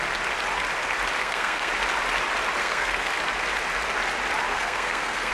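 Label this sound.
applause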